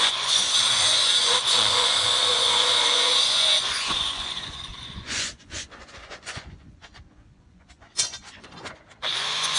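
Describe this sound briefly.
Angle grinder with a thin abrasive cutting disc cutting through steel rebar, a loud grinding screech with a strong high whine.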